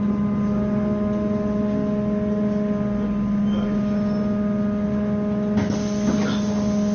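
Inside a moving MAZ-203T70 trolleybus: a steady electrical hum held at one pitch with a row of even overtones, over road and tyre rumble. About five and a half seconds in, a brighter hiss joins.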